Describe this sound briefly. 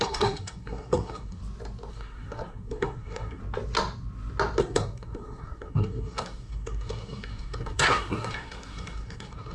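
Hands pulling push-on wire terminals off an electrical contactor and working it loose with a screwdriver on a metal control panel: a scatter of irregular clicks, knocks and rattles of terminals, wires and tool.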